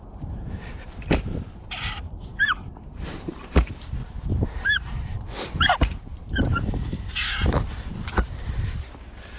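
Mink-hunting dog whining again and again in short high whines that rise and fall, while it noses in among boulders. Rustling of dry grass and knocks are heard between the whines.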